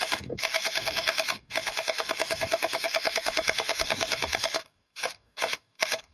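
Glock-style gel blaster firing gel balls in rapid strings of sharp shots, about ten a second, broken twice briefly. Near the end it slows to separate shots, about three a second.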